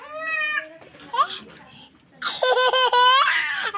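A small child squealing briefly, then laughing loudly in a quick run of high-pitched ha-ha's in the second half.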